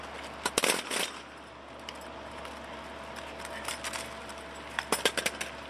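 Drill rifles being slapped, caught and clacked in a drill-team rifle routine: a sharp clack at the start, a quick cluster about a second in, and a rapid run of clacks around five seconds in.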